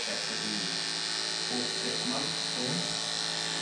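Electric hair clippers running with a steady buzz, with quiet voices talking underneath.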